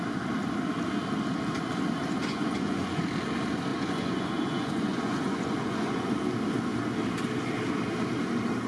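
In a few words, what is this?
street traffic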